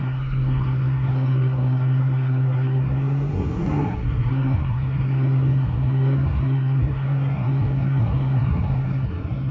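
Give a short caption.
Snowmobile engine running steadily under way, a constant drone with a few brief dips and rises in pitch as the throttle changes.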